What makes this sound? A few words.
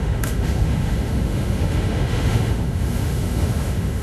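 trowel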